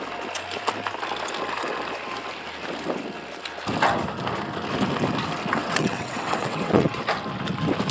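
Mountain bike riding down a dirt singletrack: knobby tyres rolling over earth, roots and dry leaves while the bike rattles over bumps, with wind buffeting the microphone. It gets louder and rougher about halfway through.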